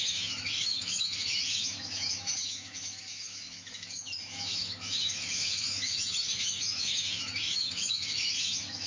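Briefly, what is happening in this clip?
A flock of caged lovebirds chattering and chirping together in a dense, continuous high-pitched din over a low steady hum.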